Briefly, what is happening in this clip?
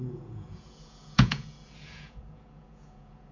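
Computer keyboard and mouse clicks during work at a computer.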